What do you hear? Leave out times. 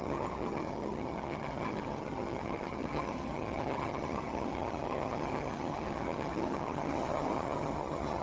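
Electric-locomotive-hauled passenger train passing close by.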